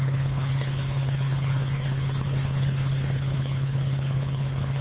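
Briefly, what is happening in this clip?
Big articulated farm tractor's diesel engine running at a steady pitch.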